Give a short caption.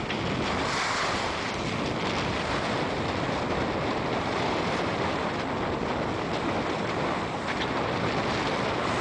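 Strong wind buffeting the microphone over the rush of waves and spray along the hull of a Tanzer 22 sailboat beating through chop, with a few short sharp noises now and then.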